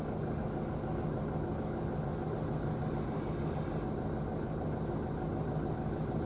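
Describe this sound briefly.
Steady car engine hum with road noise, heard from inside the cabin.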